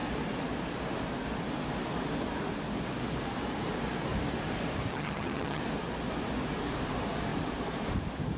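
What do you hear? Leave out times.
Steady sea wind blowing on the microphone, with low rumbling buffets, over the wash of breaking waves.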